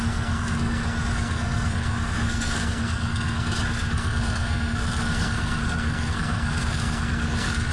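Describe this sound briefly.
A GEU-40 diesel-electric locomotive running steadily under way, heard loud and close from the leading unit.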